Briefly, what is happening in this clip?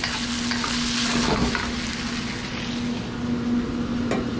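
Diced chicken thigh sizzling hard in a wok over a high-heat gas burner.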